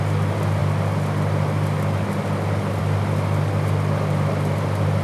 Nida, Lithuania - Marijos Church Exterior
Recordist: Ribbet Malone
Description: Outside the Marijos Church. Mostly ventilation noise. Recorded with ZOOM H2N Handy Recorder.